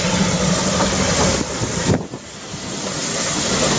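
Beyer-Garratt steam locomotive (South African Railways Class NG G16) hissing steam, with a sudden dip in the sound about two seconds in.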